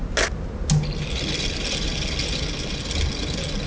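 A click, then another with a brief hum about a second in, after which a small homemade brushed series DC motor runs steadily with a faint high whir, lifting a load of eight screws in a bucket.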